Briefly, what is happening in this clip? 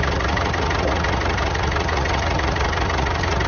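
Tractor engine running steadily with a low chugging.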